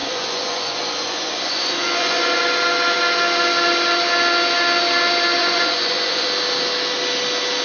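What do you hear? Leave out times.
CNC router (a DeWalt trim router on an X-Carve gantry) running at speed with its dust extraction, while a 90-degree V-bit carves lettering into a wooden nameplate blank.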